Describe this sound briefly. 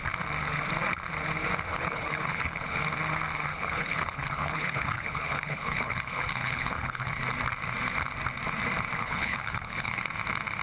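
The Stirling 34 raceboat's twin Yanmar 260 hp diesel engines running hard at speed on Arneson surface drives, mixed with the rush of wind and water. A loud, steady drone that holds the same throughout.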